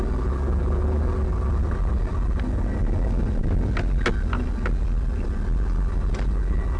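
A car driving, heard as a steady low rumble of engine and road noise. A few short, sharp clicks come about three and a half seconds in, and one more comes a couple of seconds later.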